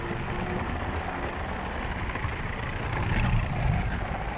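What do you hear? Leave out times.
Slot car running at speed around the track, heard up close from a camera riding on the car: a steady, loud mechanical rushing noise of its electric motor, gears and tyres in the slot.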